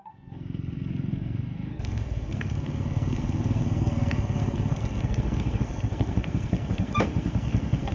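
A small step-through motorcycle engine running as the bike rides over a rough dirt track, getting slowly louder as it comes closer, with a few sharp knocks.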